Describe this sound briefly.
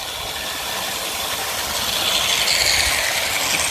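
OO-gauge model trains running on the garden railway track: a steady whirr of the locomotive motor and rattle of wheels on the rails.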